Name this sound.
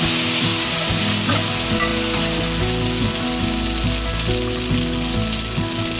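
frying pan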